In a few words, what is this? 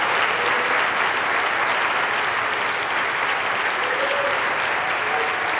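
applause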